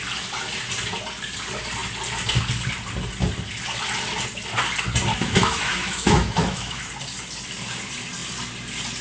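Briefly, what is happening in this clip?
A few light clicks and knocks.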